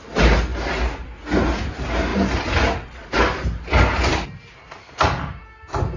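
Irregular scraping and rubbing strokes as objects are handled and dragged, with one sharp knock a little over four and a half seconds in, the loudest sound.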